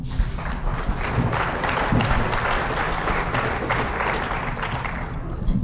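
Audience applauding, building just after the start and tapering off near the end.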